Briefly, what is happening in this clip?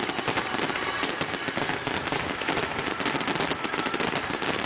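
Fireworks display in a dense, continuous barrage: launches and shell bursts crackling one on top of another.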